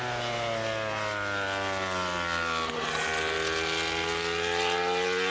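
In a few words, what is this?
engine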